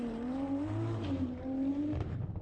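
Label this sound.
car engine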